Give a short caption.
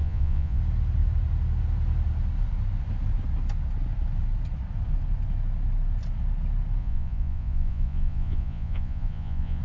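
Steady low rumble of a Mitsubishi Pajero's engine and road noise as it drives.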